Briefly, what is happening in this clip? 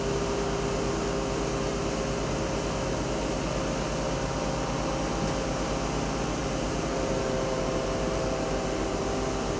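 Asphalt paving machinery running steadily.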